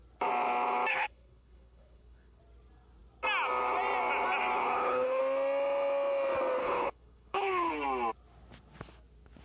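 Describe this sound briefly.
Motorcycle engine being revved hard again and again.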